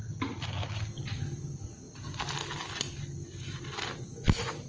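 Kitchen scissors cutting through the crisp, flaky fried crust of a bánh gối, giving short bursts of crackling crunches, with one sharp click near the end.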